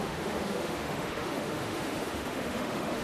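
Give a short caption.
HAL Dhruv helicopter hovering close overhead: steady, loud rotor and turbine noise that does not let up.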